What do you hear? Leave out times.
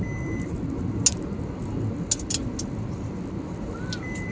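Steady car road noise heard from inside the cabin on a highway, with a few louder low rumbles.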